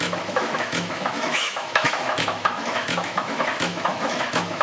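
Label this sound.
stationary engine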